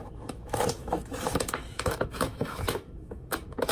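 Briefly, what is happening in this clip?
Clear plastic packaging of a boxed figure being handled and turned over, giving many irregular clicks and crackles of the plastic.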